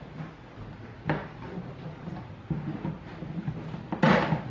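A bonsai pot being handled on a tabletop: a knock about a second in, soft shuffling, then a louder knock near the end.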